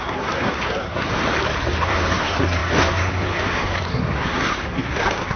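Shallow sea water washing and lapping at the shoreline around a beached kayak, over a steady low rumble.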